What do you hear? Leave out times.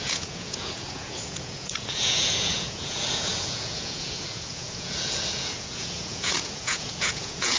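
Ferrocerium rod pendant struck with a zirconia ceramic scraper.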